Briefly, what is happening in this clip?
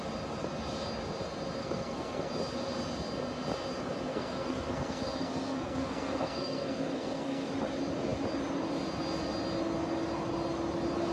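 Aircraft turbine engine running steadily: a dense roar with a high whine over it, and a lower tone that slowly rises in pitch as it grows a little louder.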